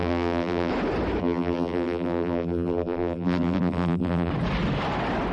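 Loud, continuous rumble of battle: explosions and artillery fire, with sharp cracks about three and a half and four and a half seconds in and again near the end.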